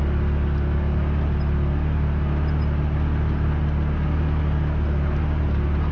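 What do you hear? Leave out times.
Off-road vehicle engine running at a steady cruising speed: an even low drone with no revving, over a constant rushing noise.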